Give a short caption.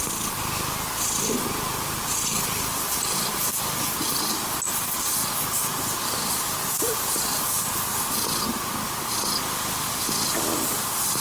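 Domestic cat purring steadily while being stroked, the purr rising and falling in an even rhythm.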